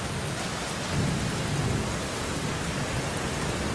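A low, steady rumble that swells a little about a second in.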